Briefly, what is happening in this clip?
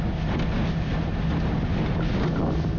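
Outboard motor of a jon boat running steadily under way, with a constant low hum, while wind buffets the microphone and water spray splashes against the hull.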